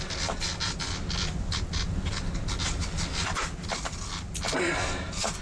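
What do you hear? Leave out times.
A person breathing hard in a couple of audible breaths, over scattered scratchy clicks and scrapes of gear being handled.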